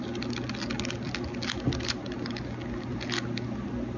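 Mini 3x3 puzzle cube from Party City being turned by hand during a solve: irregular sharp plastic clicks as its layers are twisted.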